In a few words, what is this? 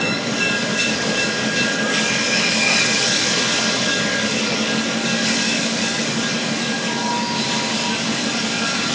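rail vehicle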